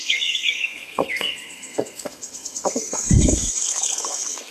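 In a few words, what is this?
cow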